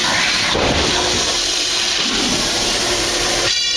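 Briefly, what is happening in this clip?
CNC plasma cutter torch cutting through steel plate: a steady, loud hiss of the arc and cutting gas, with no pauses.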